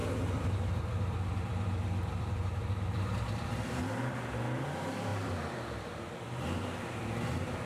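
Turbocharged Ford Fairmont engine idling with its electric exhaust cutout open, the exhaust bypassing the muffler like a straight pipe. About halfway through, the engine is revved once, rising and dropping back to idle.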